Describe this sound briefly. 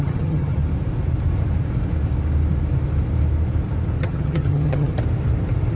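Steady low rumble of a car's engine and tyres, heard from inside the cabin while driving at motorway speed.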